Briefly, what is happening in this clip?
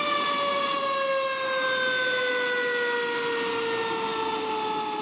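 Fire truck's mechanical siren.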